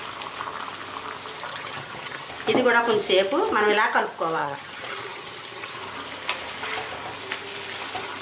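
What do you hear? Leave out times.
Chicken curry sizzling and bubbling in a clay pot, stirred with a ladle and a spatula as ground spice is mixed in.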